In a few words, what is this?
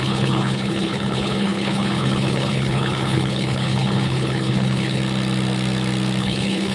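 tractor engine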